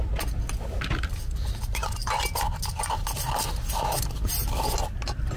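Crinkling, scratching and light clicks as a can of baking powder is opened by hand: the lid pulled off and the foil seal over the opening scratched and torn with a fingertip.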